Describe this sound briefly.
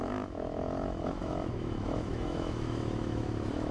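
Dirt bike engine running as the bike rides along a dirt trail, its pitch rising and falling with throttle and gear changes.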